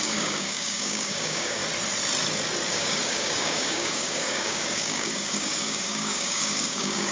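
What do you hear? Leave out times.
Pressure washer with a rotary turbo nozzle blasting mud off an excavator's steel crawler tracks: a steady loud hiss of the water jet, with an engine running underneath.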